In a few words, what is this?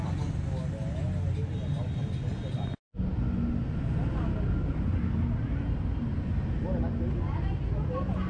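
street traffic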